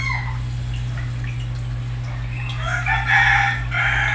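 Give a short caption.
Steady low hum of aquarium equipment.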